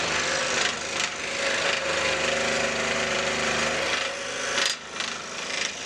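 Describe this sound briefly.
Scroll saw running steadily, its reciprocating blade cutting through a small elm block over a constant motor hum.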